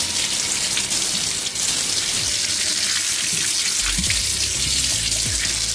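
Kitchen tap running steadily onto a chayote being rubbed clean by hand in a sink, the water splashing off the vegetable and the hands.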